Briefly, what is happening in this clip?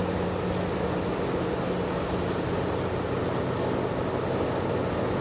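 Alsthom diesel-electric locomotive running slowly past at close range.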